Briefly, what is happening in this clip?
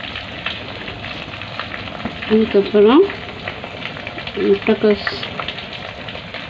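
Oil sizzling steadily in a frying pan, a constant crackling hiss with many small pops.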